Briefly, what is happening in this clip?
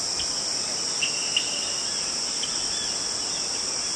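Steady high-pitched insect chorus, cricket-like.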